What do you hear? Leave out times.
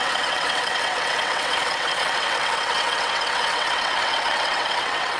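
Caterpillar diesel engine of a 1985 Kenworth K100 cabover idling steadily, heard close up.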